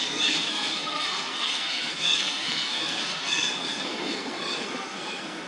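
Baby monkey squealing: a run of short, high-pitched squeals that rise and fall, loudest about two seconds in and thinning out near the end.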